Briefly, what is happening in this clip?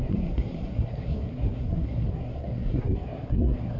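Wind buffeting the microphone of a small boat under way, over the steady hum of its outboard motor.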